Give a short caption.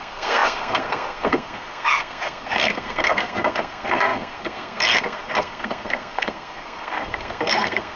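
Hand ratchet clicking in short repeated bursts as it runs nuts and bolts onto a new lower control arm on a 2009 Chevrolet Aveo's front suspension.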